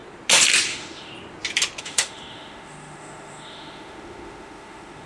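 Reximex Zone regulated PCP air rifle firing a .177 pellet: one sharp crack with a short ring-off. About a second later comes a quick run of four or five sharp clicks from the rifle's action.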